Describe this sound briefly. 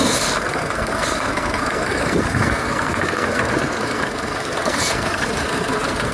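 Homemade logging truck's diesel engine running steadily at low speed as the truck, under a full load of timber, crawls along a steep dirt slope. A few sharp clanks sound over it.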